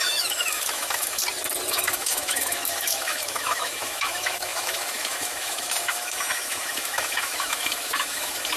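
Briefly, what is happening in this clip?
Scattered small clicks, taps and rubbing from hands, a tool and a rag working over an air compressor's electric motor and its plastic cooling fan.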